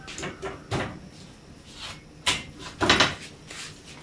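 A few short knocks and clatters, with some light rustling, from things being handled on a kitchen counter. The knocks come irregularly, two of them close together near the end.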